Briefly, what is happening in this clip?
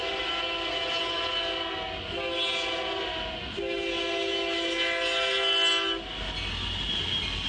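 Diesel locomotive horn, a chord of several tones, blowing the grade-crossing signal.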